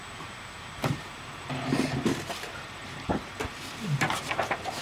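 Handling noise close to the microphone: a scattered run of knocks, clicks and rustles as the paper backdrop and foam toys are moved around.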